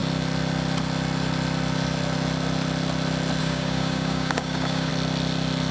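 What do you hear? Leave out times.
Small engine of a hydraulic rescue-tool power unit running steadily, its pitch shifting slightly now and then as the tools draw on it, with a couple of faint knocks.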